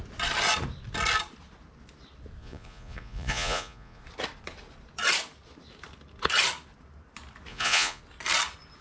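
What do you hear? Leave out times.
Bricklayer's steel trowel scraping and clinking on mortar and bricks, in a run of short scrapes and rapid rattling taps.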